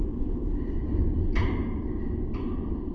Wyspa Sobieszewska, Gdańsk, Poland - Wind harp
Harfa wiatrowa. Mikrofony kontaktowe umieszczone na ogrodzeniu wydmy od strony plaży.
Wind harp. Contact mics mounted on the fance.
Warsztaty Ucho w Wodzie, Wyspa Skarbów GAK
15 May 2015, 10:30